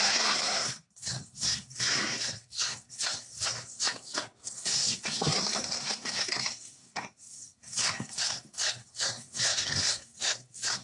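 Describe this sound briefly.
Hands rummaging through a plastic bucket of wet, live animals: irregular squelching, rubbing and knocking.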